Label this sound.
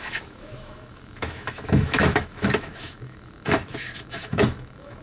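handling noise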